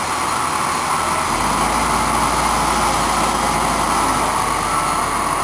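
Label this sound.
forklift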